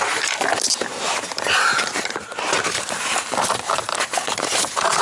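Irregular rustling, crinkling and scraping of a new pleated Motorcraft FP78 cabin air filter being handled and pushed up into its housing, with short knocks against the surrounding plastic.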